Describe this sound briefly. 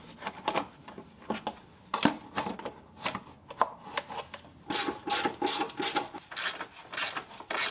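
Hand-tool work on metal: a ratchet wrench clicking in quick repeated strokes as bolts are run in.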